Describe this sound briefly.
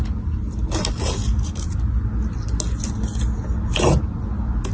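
Fluffy white slime and glossy clear slime being squished and pressed by hand into a plastic jar, making scattered soft clicks and pops.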